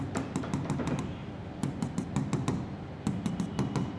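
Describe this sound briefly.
Marker pen on a whiteboard: runs of quick, sharp taps as short dashes are dotted onto the board, with stroke sounds of writing between them.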